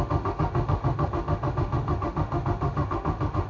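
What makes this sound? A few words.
diesel engine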